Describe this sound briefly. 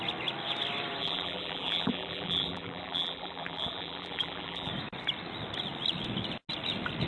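Small woodland birds chirping and singing in the background, many short high calls overlapping.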